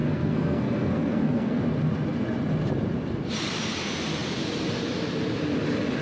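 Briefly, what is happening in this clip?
Electric locomotive and passenger coaches running past close by.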